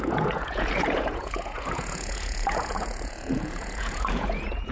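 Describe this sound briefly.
Dolphins calling underwater: a dense stream of clicks with repeated short, arching whistles.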